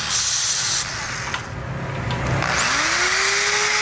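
Drill press drilling out a carburetor air screw whose head is stripped. The motor winds down just after the start, then spins back up a little under three seconds in and runs steadily.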